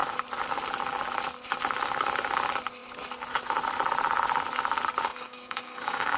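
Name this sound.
sandpaper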